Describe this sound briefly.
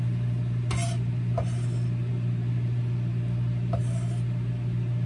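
Steady low hum of a running microwave oven, cooking a baked potato on a timer. Over it come a few sparse knocks of a chef's knife on a wooden cutting board as Spam is diced and pushed onto a paper plate.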